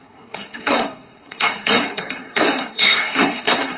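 A spatula stirring potatoes through thick spice paste in a metal pan on the stove, scraping and clinking against the pan about twice a second from about half a second in.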